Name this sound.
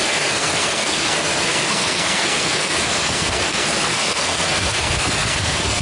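rain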